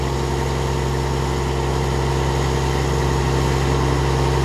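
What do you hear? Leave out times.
Steady mechanical hum of a running motor with several held tones.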